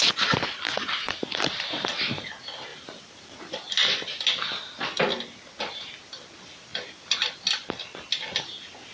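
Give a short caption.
Irregular metallic clicks and clinks of bolts, washers and a hand wrench against a flail mower's sheet-steel deck while fastening hardware.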